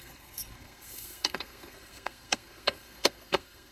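A run of sharp clicks and knocks from a car's plastic dashboard trim being worked on by hand. It starts about one and a half seconds in, and the two loudest knocks come near the end.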